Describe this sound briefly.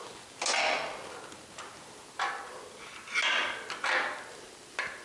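A wrench and screwdriver clinking on the valve adjuster's jam nut and rocker arm of a 1600 dual-port VW Type 1 air-cooled engine while the valve lash is set. About eight sharp metallic clinks, each ringing briefly.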